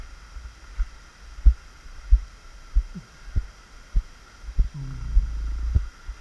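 Dull, low thumps of handling noise on a handheld action camera, coming roughly every half to two-thirds of a second in step with walking, with faint surf underneath.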